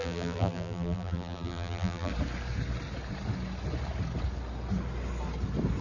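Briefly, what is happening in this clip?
Boat engine running with a steady low drone.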